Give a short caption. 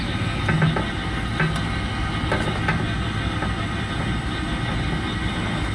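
Steady low machine hum.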